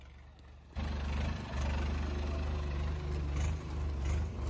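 Farm tractor's diesel engine running close by, with a deep, steady low note. It is faint at first and comes in loud abruptly about a second in.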